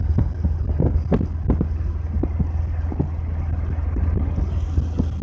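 Steady low rumble of a moving vehicle, heard from inside as it drives along a road, with irregular short clicks and knocks over it.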